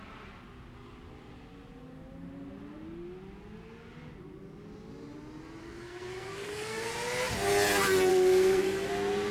Jacksons Ln, Scarborough, UK - Gold Cup 2020 ...
Gold Cup 2020 ... 2 & 4 strokes Qualifying ... dpas bag MixPre3 ... Monument Out ...